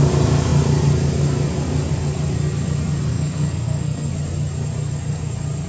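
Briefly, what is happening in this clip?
A steady low engine drone, like a motor vehicle running nearby.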